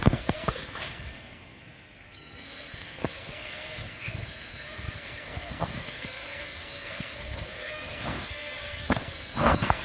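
Small toy quadcopter drone's motors running with a thin, steady high whine over a hiss, with a few sharp knocks near the start and again near the end.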